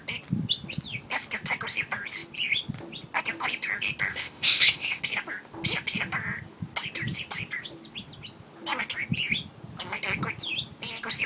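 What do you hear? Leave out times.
Pet budgerigar chattering and warbling nonstop, with speech-like mimicked talk mixed in, as it courts a stylus.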